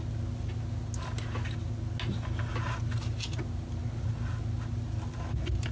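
Light, scattered clicks and taps of a wooden dowel axle and popsicle sticks knocking together as a small popsicle-stick car body is slid onto its axle, with a few quick clicks near the end. A faint steady low hum runs underneath.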